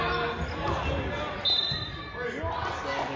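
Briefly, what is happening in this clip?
Youth basketball game in a gym.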